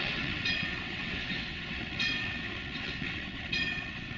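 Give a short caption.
Freight train rumbling away into the distance and fading, with a level-crossing warning bell ringing over it. As the train noise dies down.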